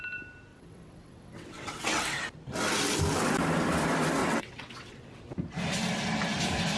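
A smartphone alarm tone sounds briefly, then running water: a shower spraying onto tile in two long stretches, stopping and starting, with a sharp click about one and a half seconds in.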